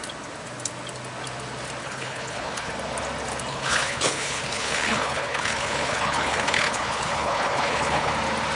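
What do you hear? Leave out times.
Outdoor background noise.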